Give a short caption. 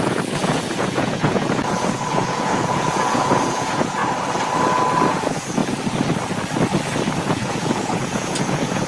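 Wood lathe spinning a grapefruit-wood vase while a hand-held turning tool cuts it, a continuous scraping hiss of wood being shaved over the machine's running noise.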